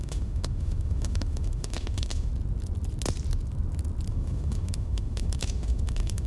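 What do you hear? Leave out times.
Wood fire burning in a stainless-steel tabletop smokeless fire pit: irregular sharp crackles and pops from the burning wood over a low steady rumble.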